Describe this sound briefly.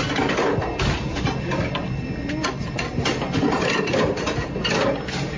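Restaurant sounds: a steady mechanical hum under irregular clinks and clatter of plates and chopsticks.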